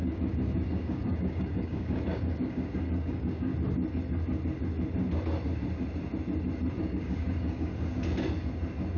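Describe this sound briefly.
Passenger train running at speed, heard from the rear of the train.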